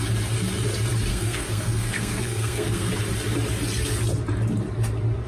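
Bathroom sink faucet running steadily while the face is rinsed. The water cuts off about three-quarters of the way through, followed by a few faint clicks.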